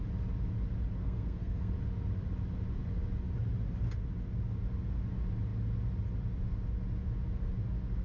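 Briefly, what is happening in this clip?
Steady drone inside an Embraer E-175 airliner's cabin: a dense low rumble with a constant hum and a few faint clicks.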